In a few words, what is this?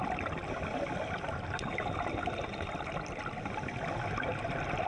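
underwater bubbles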